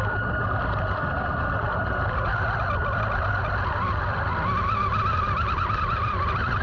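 3D-printed RC tank's 775 DC motors and gearbox whining under load with a heavy rumble from the tracks, picked up by a camera riding on the tank as it crawls over icy mud. The whine wavers and climbs in pitch about four and a half seconds in.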